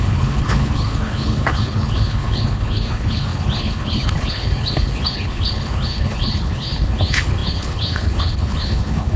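A bird repeating one short, high note about three times a second, growing louder toward the middle and stopping near the end. Under it runs a faint steady low hum, with a few light clicks.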